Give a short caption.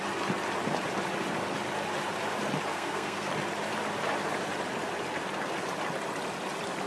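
Water churning and splashing along the side of an off-road vehicle wading through deep water, with the engine running steadily underneath.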